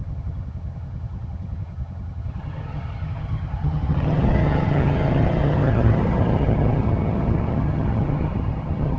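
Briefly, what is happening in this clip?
City street traffic heard from a moving bicycle: a steady low rumble.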